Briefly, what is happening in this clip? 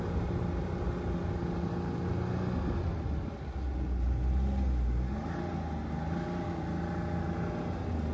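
Snowmobile engine running steadily under way along a snow trail.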